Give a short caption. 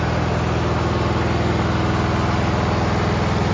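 Kohler engine of a Cub Cadet LT1045 lawn tractor running steadily at an even speed.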